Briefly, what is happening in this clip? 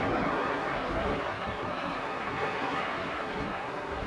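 Wind and choppy water splashing around a Thames sailing barge under sail, with wind buffeting the microphone.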